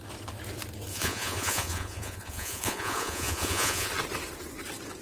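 Collard (couve manteiga) leaf stalks being snapped off the plant by hand: two sharp snaps about a second and a half apart, with leaves rustling in between.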